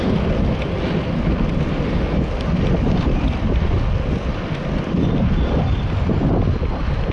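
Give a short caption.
Wind buffeting the microphone of a camera mounted on a moving bicycle, a steady low rumble while riding.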